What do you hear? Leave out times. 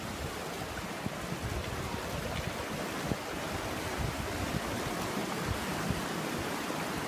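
Steady rush of water, a dense even hiss without pauses.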